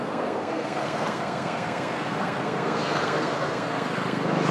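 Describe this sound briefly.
Outdoor background noise: a rushing sound that swells and fades in slow waves, with a few short high chirps scattered through it.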